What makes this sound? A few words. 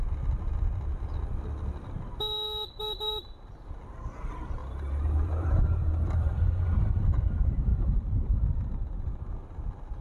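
vehicle horn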